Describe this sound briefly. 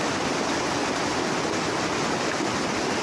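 Mountain river rushing steadily over boulders and small rapids.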